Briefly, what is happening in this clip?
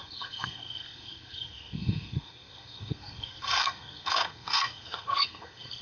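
A ballpoint pen scratching along the edge of an aluminium square as a 45° line is marked on a pine board, in several short scratchy strokes, with the square rubbing on the wood.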